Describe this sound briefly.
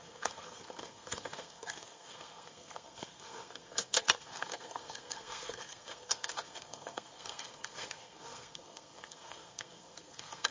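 Plastic snap-fit clips of an HP Pavilion laptop's top case clicking and snapping loose as a plastic pry tool and fingers work along the seam between the keyboard deck and the base. The snaps are sharp and irregular, with handling clatter between them.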